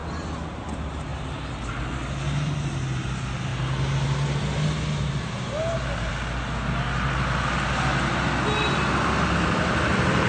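Road traffic: a motor vehicle's engine running steadily and growing gradually louder as it nears.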